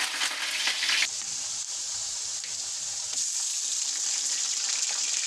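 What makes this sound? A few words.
frying oil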